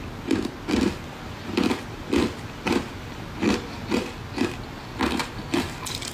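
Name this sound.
ice chewing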